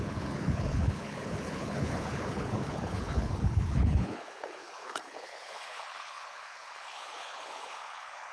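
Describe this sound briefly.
Small waves breaking and washing up a sandy beach, a steady surf hiss.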